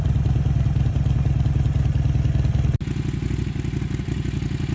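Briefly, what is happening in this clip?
A Buell XB9's air-cooled V-twin idling with a steady low rumble.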